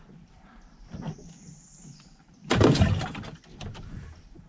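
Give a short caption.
Knocks and thumps of hard objects in a small boat as a caught bream is handled.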